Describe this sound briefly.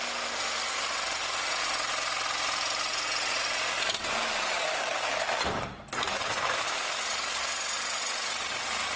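Reciprocating saw running steadily as it cuts through a steel leaf-spring U-bolt that would not loosen.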